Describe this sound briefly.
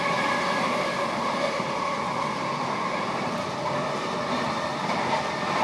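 Electric suburban train running along the line.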